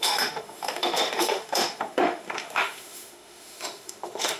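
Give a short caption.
Irregular knocks, clunks and metallic clinks of a steel trailer-hitch ball mount, its pin and a heavy wooden mount block being handled and set down on a tabletop, in several spells of clatter with short lulls between.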